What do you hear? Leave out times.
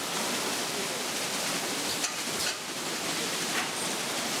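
Sino Star C7 brush car wash machine running, its spinning brushes and water spray making a steady rushing hiss.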